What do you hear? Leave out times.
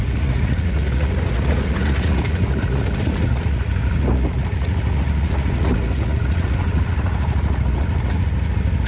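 Dual-sport motorcycle engine running steadily as the bike rides over a rocky dirt trail, with heavy wind rumble on the helmet-mounted microphone and scattered knocks and rattles from the wheels crossing stones.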